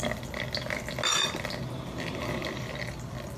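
A utensil stirring thin pancake batter in a glass mixing bowl, with light repeated clicks against the glass and one louder ringing clink about a second in.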